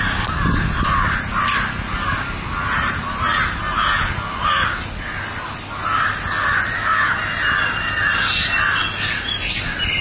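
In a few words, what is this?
crow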